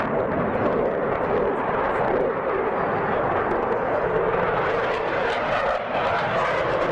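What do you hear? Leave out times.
Eurofighter Typhoon jet fighter flying a display, its twin Eurojet EJ200 turbofans heard from the ground as loud, steady jet noise.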